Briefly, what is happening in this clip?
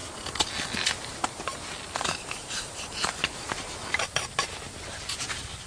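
Knife whittling a piece of wood: irregular short scraping cuts and sharp clicks as shavings come off.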